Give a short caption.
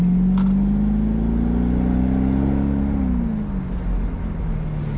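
Mercedes-Benz SLK55 AMG's 5.5-litre V8 engine pulling up a mountain pass, heard from inside the car.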